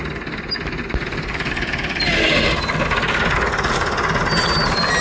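IMT 577 DV tractor's diesel engine running in the background, fairly quiet and growing somewhat louder in the second half. A single sharp click about half a second in.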